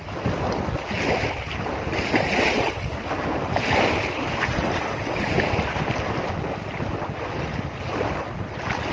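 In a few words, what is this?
lake waves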